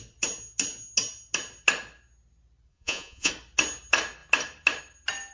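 A hammer tapping steel brake pad retaining pins into a C7 Corvette brake caliper, driving them in until they seat. Six quick metallic strikes about three a second, a pause of about a second, then seven more, each with a short ring.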